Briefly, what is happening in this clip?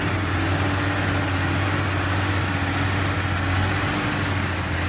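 LiuGong 4180D motor grader's diesel engine running under load while grading dirt, its note stepping up in pitch a few times.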